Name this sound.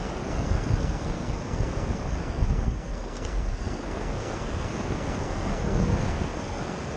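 whitewater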